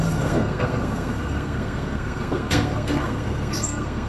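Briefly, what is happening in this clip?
Steady low rumble with a faint steady whine, background voices, and a couple of short knocks from road cases being handled on a stage deck.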